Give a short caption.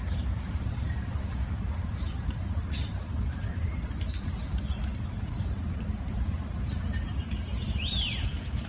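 A few short bird chirps.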